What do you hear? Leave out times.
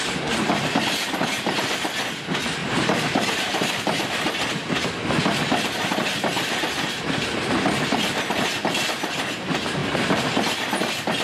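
Freight train of bogie oil tank wagons rolling past close by: a steady rumble of steel wheels on the rails, with a continual clickety-clack as the wheelsets cross rail joints.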